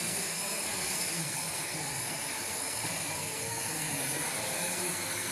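Model gas-turbine engine of an RC scale Bell JetRanger 206 helicopter running on the ground with a steady high-pitched whine and rush, its rotor turning. A fainter tone rises slowly in the middle.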